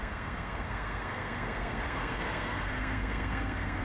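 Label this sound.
siren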